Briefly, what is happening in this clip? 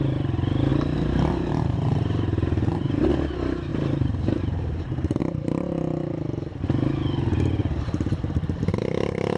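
Honda CRF230 trail bike's single-cylinder four-stroke engine pulling at low revs through a slow, technical climb, the revs rising and falling with the throttle.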